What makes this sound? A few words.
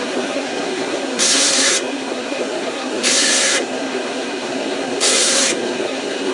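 airbrush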